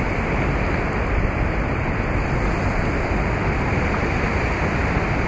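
Rushing river water: a steady, unbroken rush of flowing white water.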